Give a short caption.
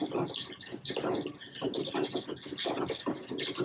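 1904 Free treadle sewing machine being pedalled to wind a bobbin: the treadle and belt drive knock in a rhythm.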